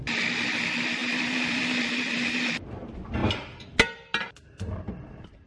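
Electric blender runs for about two and a half seconds, blending oat-and-egg-white pancake batter, with a steady hum under its whirr; it starts and stops abruptly. A few knocks and one sharp click follow as the container is handled.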